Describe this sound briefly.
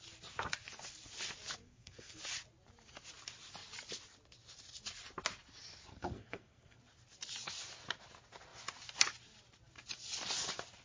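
Paper folders and clear plastic sleeves being handled and leafed through, with irregular rustling, crinkling and sharp clicks.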